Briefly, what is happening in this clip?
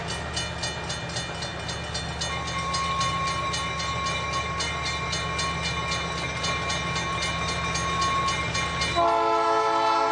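Diesel switcher locomotive approaching, its engine running and growing louder.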